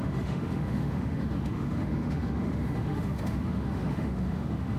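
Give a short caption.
Cabin noise of an Airbus A350-900 taking off and climbing out, heard from a window seat over the wing: the steady roar of its Rolls-Royce Trent XWB engines and the rush of air.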